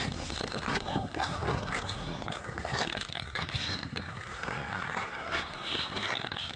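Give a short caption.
Ice skate blades scraping and crunching over frozen pond ice in irregular strokes, heard close to the ice.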